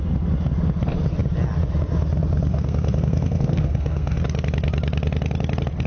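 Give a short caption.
An engine running steadily.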